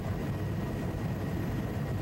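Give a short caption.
Steady engine drone of the low-flying survey aircraft, heard from on board, with a faint steady high whine above it.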